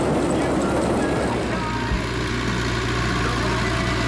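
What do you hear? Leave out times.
Farm tractor diesel engines working in the field.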